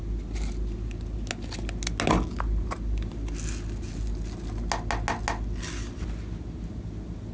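Small plastic heart-shaped case handled and tipped, with sharp plastic clicks: a loud pair about two seconds in and four quick clicks near the middle. Soft rustles come as loose sequins slide out of it onto the slime.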